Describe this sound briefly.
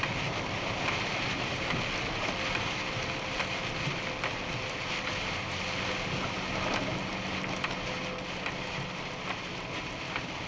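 Heavy rain hitting a box truck's cab and windshield at highway speed, heard from inside the cab: a constant wash of rain with many sharp drop hits, over a steady low drone of engine and road noise.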